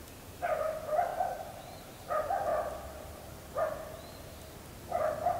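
A dog barking faintly, in four bursts about a second and a half apart. Small birds chirp faintly in between.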